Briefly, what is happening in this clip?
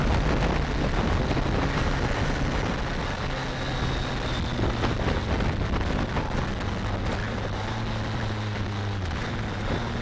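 BMW K1200R Sport's inline-four engine running at road speed under heavy wind rush on the microphone.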